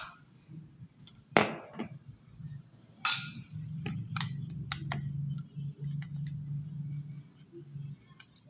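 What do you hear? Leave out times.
Hands and a screwdriver working on a disassembled power-sprayer water pump.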